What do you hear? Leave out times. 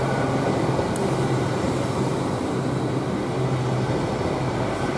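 Class 800 'Azuma' bi-mode train passing slowly under diesel power, a steady hum of its underfloor engines and running gear.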